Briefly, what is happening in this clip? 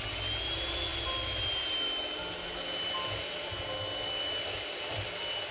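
Electric hand mixer beating cold whipping cream in a glass bowl.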